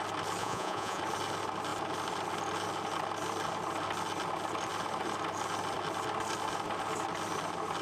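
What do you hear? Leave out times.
Metal lathe running steadily.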